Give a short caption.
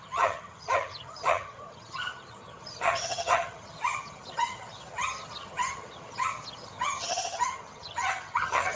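Samoyed barking and yipping in short, high calls.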